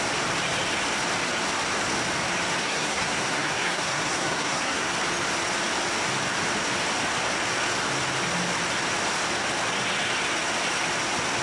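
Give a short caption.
Steady machinery din of a citrus grading line running: roller conveyors carrying oranges through the sizer, with a faint steady high whine over it.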